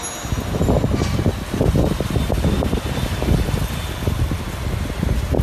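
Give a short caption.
Wind rumbling on the microphone of a handheld camera carried outdoors, with irregular thumps from handling and walking.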